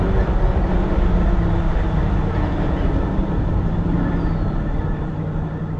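Wind and road noise of an Ariel Rider Grizzly e-bike cruising, with a steady low hum from its rear hub motor. The noise grows gradually quieter toward the end.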